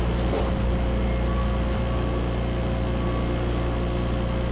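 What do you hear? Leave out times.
Osaka Monorail train's electrical equipment and motors running with a steady hum, heard from inside the driver's cab, with a few sharp clicks.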